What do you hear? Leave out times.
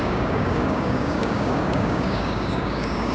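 Steady low outdoor background rumble.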